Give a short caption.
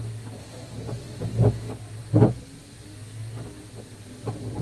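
Electric motors of a LEGO Technic walking vehicle humming steadily as its tracked skis and legs crawl over a pile of wooden sticks, with a few sharp knocks and clicks from the plastic parts and sticks.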